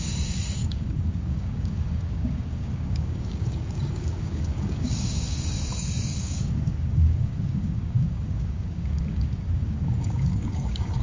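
Scuba diver breathing through a regulator underwater: two hissing in-breaths about five seconds apart, over a steady low rumble of water against the camera.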